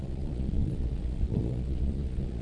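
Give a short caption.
Thunderstorm: thunder rumbling over steady rain.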